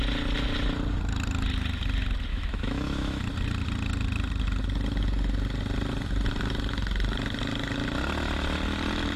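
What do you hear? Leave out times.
Suzuki DR650's single-cylinder four-stroke engine running under way.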